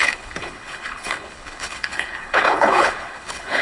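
Small desk handling sounds of cardstock and a plastic embossing powder container: a sharp click at the start, a few faint ticks, then a brief rustle about two and a half seconds in.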